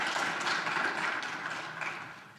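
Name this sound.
applause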